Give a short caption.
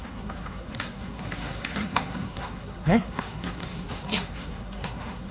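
Scattered clicks, taps and light crackles of a knife and cutlery working a whole crispy roast suckling pig (lechon) as it is eaten, over a steady low hum.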